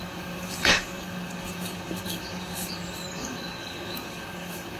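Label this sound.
bird ambience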